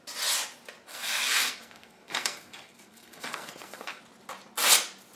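Sheet of paper being sliced by a Condor barong machete's edge in push cuts, with the paper rustling: several short rasping hisses, the longest about a second in, another near the end. The clean cuts along the mid-blade show the edge is sharp from the factory.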